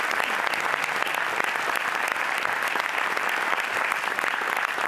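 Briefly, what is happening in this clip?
Many people applauding steadily, a dense patter of hand claps.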